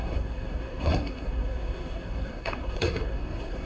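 A cardboard box being cut and its flaps pried open by hand: a scrape about a second in, then two sharper cracks of the card about two and a half seconds in, over a steady low room hum.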